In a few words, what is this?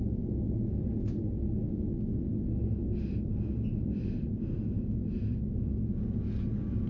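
drone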